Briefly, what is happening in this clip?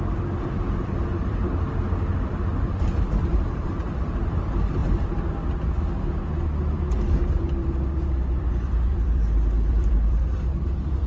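Tofaş car's four-cylinder engine through a Konya aftermarket exhaust, heard from inside the cabin while driving.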